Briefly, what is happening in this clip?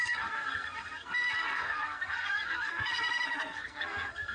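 A flock of pink-footed geese calling, a dense chorus of high honking calls.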